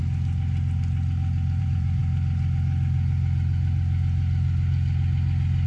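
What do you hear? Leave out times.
Pickup truck engine idling steadily.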